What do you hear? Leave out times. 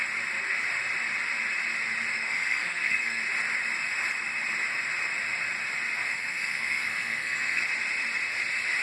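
Eight-car R160A subway train passing along the platform.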